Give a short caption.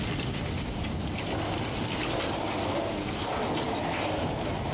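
Detachable high-speed chairlift terminal running: chairs rolling through the station's wheel banks with a steady rumble and clatter.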